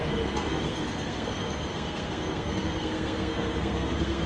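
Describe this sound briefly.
Interior noise of a Scania L94UB single-deck bus under way: the rear engine and driveline running steadily with a whine that slowly shifts in pitch, over road and tyre rumble. A few sharp knocks and rattles from the bodywork.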